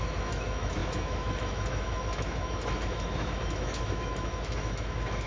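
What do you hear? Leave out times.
Norfolk Southern diesel locomotives running past at speed hauling freight cars: a steady engine drone with a thin high whine and wheels clicking over the rail joints, getting a little louder as the locomotives come by.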